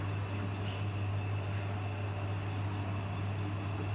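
Puffed-rice roasting machine running in production: a loud, steady mechanical hum with a constant noisy wash over it.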